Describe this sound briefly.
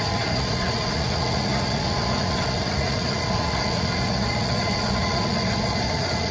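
Tree Journeyman 325 CNC milling machine running, its spindle turning an end mill through a scrap wooden board: a steady low machine hum with whining tones that come and go as the axes feed.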